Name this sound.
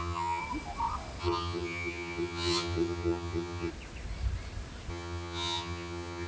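bird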